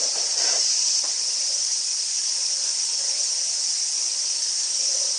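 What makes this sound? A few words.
insects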